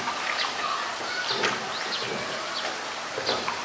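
Small birds chirping over and over in short, high notes, over a faint outdoor hiss.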